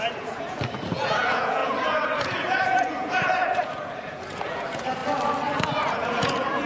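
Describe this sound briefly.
Footballers' voices calling across an indoor pitch, with the sharp thuds of a football being kicked and bouncing now and then.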